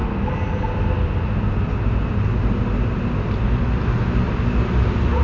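Steady low rumble of city traffic, with no clear single event.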